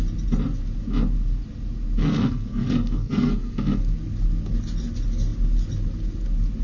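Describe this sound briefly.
Tow vehicle's engine running as it backs a boat trailer down a launch ramp, heard as a loud steady low rumble.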